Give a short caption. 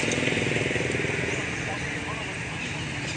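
Steady outdoor background noise: a continuous high hiss over a low rumble, with faint indistinct voices.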